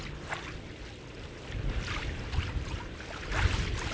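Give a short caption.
Small wind-driven waves lapping and splashing irregularly against a pebble lakeshore.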